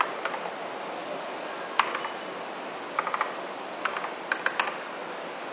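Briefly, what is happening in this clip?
Typing on the keyboard of a 1983 prototype Twiggy Macintosh: quick runs of keystroke clicks in short bursts with pauses between them.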